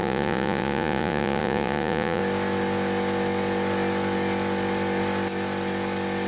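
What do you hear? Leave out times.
Air spray gun hissing as paint is sprayed in passes, the hiss stopping and starting several times, over the steady drone of a running air compressor.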